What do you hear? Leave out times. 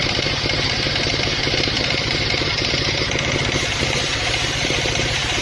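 Engine-driven circular sawmill saw running steadily as its blade cuts sengon (albasia) wood: a constant engine drone under the whine of the spinning blade.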